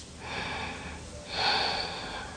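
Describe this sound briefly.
A woman breathing audibly and slowly while holding a reclined yoga pose.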